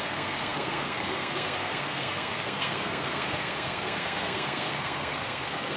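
Automatic wine box making machine and surrounding factory machinery running: a steady mechanical noise with faint ticks roughly once a second.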